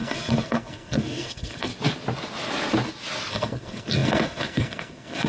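Groceries being rummaged and shifted inside a cardboard box: a string of light knocks and rustles, the loudest a sharp knock about four seconds in.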